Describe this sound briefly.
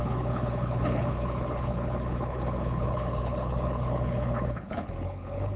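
JCB 3DX backhoe loader's diesel engine running under load as the front bucket pushes soil.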